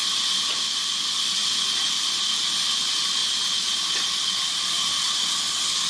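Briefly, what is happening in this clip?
Large sawmill band saw running steadily, its blade cutting through a log fed on a rail carriage: an even, high hissing whine.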